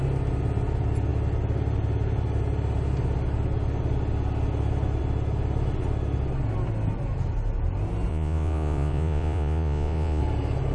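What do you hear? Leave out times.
Kubota tractor's diesel engine running steadily, heard from inside the cab while clearing snow.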